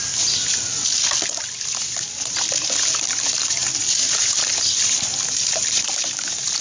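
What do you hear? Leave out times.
Wet slabs of charcoal ash crushed and crumbled by hand in a bucket of water: sloshing and squishing, with a constant fine crackle and irregular crunches.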